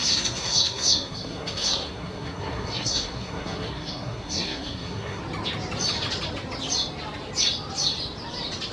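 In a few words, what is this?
sparrow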